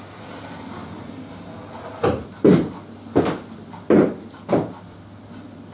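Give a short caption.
Pencil, tape measure and straightedge handled on a sheet of plywood while a cutting layout is marked out: scattered light knocks and taps, with a low steady hum underneath.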